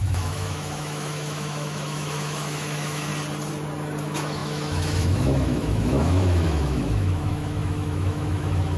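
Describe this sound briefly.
Fiat Uno 1.6R's four-cylinder engine, fitted with FuelTech FT300 injection and a Bravo 288 camshaft, running steadily while its ignition timing is set with a timing light.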